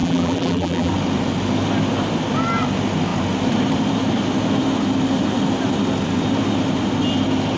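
JCB 3DX backhoe loader's diesel engine running steadily while its backhoe arm digs.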